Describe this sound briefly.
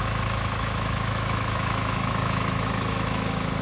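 Diesel engine of a 4HYM-1 walk-behind crawler mini combine harvester running steadily while it cuts rice. It grows louder.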